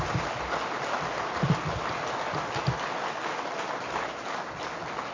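Audience applauding, a dense patter of clapping that slowly dies down toward the end.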